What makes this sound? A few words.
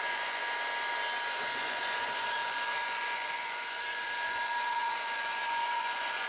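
heat gun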